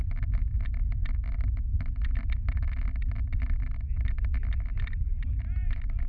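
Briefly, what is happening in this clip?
Steady low rumble and wind buffeting on the microphone of a sled moving fast along a packed snow trail, with frequent short knocks and rattles as it goes over bumps.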